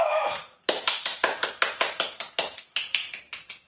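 A vocal sound ends in the first second, then a run of quick hand claps, about five a second, growing fainter over three seconds.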